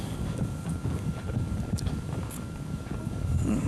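Soft, irregular footsteps and low thumps in a large room, with a faint steady high hum underneath.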